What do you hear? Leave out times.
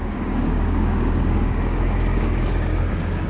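International 856 tractor running steadily while pulling a New Holland forage chopper through grass.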